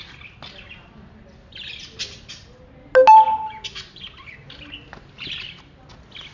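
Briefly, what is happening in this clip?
Small birds chirping.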